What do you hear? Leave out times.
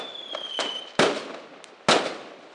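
Backyard fireworks going off: a fast, irregular run of sharp bangs and cracks, with several short whistles that fall in pitch.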